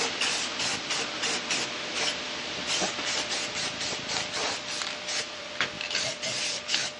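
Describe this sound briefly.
Aerosol spray-paint can hissing in repeated short passes as the outboard's lower unit gets a coat of white paint.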